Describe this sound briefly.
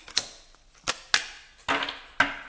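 Tarot cards being shuffled hard and slapped down onto a table.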